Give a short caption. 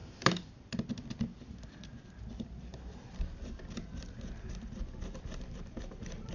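Scattered small clicks and taps of wires and a screwdriver being worked into the plastic screw terminals of electrical contactors.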